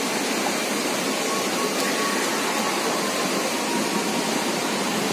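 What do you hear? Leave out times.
Steady ambient background noise of a city shopping arcade, an even hiss-like hum without distinct events, typical of distant traffic and ventilation.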